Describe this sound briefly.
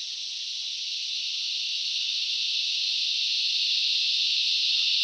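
A loud chorus of cicadas droning without a break.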